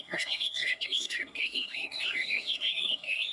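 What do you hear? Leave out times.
Caged Chinese hwamei (họa mi) singing in contest style.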